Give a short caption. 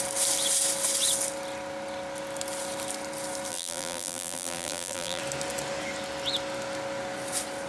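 Hens scratching and pecking through dry leaf litter and straw.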